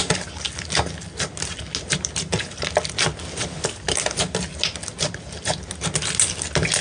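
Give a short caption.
Hands pressing and kneading butter slime covered with gold foil: a dense, uneven run of small sharp crackles and pops.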